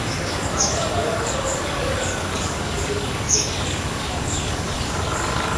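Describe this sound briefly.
Small flowerpecker birds calling: many short, sharp, high-pitched chirps and ticks.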